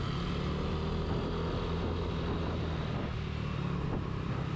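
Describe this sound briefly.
Motorcycle running steadily on the move, with wind noise over the microphone.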